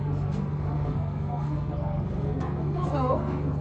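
Steady low mechanical hum under faint voices of people close by, with a woman's voice speaking near the end.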